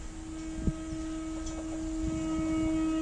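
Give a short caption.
Horn of an approaching Indian Railways electric multiple-unit (EMU) local train, held as one long steady note that grows louder as the train draws closer.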